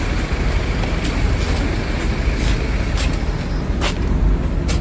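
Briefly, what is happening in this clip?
Steady low rumble of an idling vehicle engine.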